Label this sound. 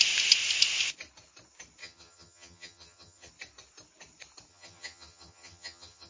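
model engine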